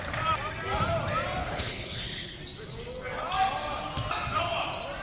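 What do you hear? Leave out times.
Basketball game sounds on a hardwood gym court: a ball bouncing as it is dribbled, with indistinct voices of players and spectators calling out.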